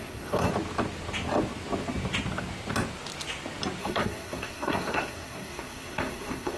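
Pipe clamp on half-inch iron pipe being cranked down by hand: irregular clicks and knocks from the clamp's handle and screw, spaced roughly a second apart.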